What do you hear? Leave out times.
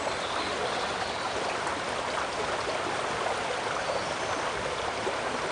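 Steady rush of running water, even throughout.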